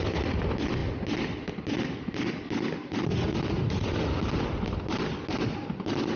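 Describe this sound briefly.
Fireworks display.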